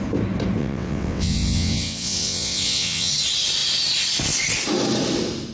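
Refrigerant gas hissing out of a refrigerator's copper refrigeration line as it is opened with a tube cutter, venting the system's charge before brazing. The hiss starts suddenly about one and a half seconds in, runs steadily, and dies away near the end as the gas runs out.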